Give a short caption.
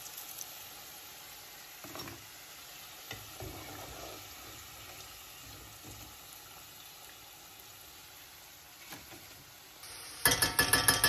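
Potato wedges deep-frying in sunflower oil in a frying pan, a steady sizzle.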